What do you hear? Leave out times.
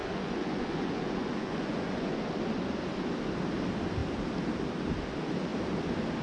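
Whitewater rapids rushing around an inflatable raft: a steady wash of churning river water.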